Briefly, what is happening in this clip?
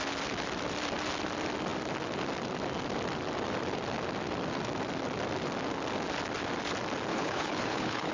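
Yamaha R1 motorcycle inline-four engine of a Locost race car running hard at speed, heard from onboard with wind rushing over the microphone.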